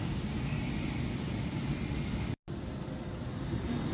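Kolkata East-West Metro train running, heard from inside the carriage as a steady low rumble. The sound drops out completely for a split second about two and a half seconds in.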